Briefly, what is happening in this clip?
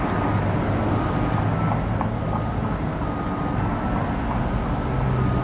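Street traffic: cars passing and a city bus running at the curb, with a steady low engine rumble.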